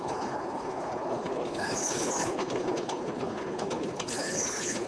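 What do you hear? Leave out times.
Ride-on miniature train running along its narrow-gauge track: a steady rumble of wheels with clicks over the rail joints.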